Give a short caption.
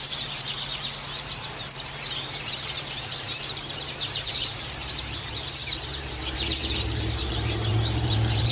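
A flock of white-eyes (pleci) chirping all together: many quick, high, falling chirps overlapping without pause.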